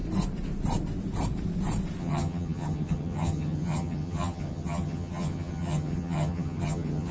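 Tailor's scissors cutting through dress fabric along a chalked pattern line, giving a faint, even run of snips about twice a second.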